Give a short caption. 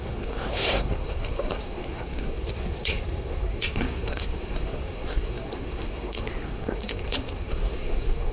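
Close-up chewing of a handful of okra stew with rice and meat, eaten by hand, with scattered wet mouth clicks. A faint steady hum runs underneath.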